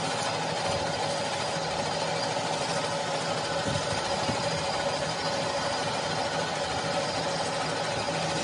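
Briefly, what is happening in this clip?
Metal lathe running steadily, a continuous mechanical hum with a few held tones.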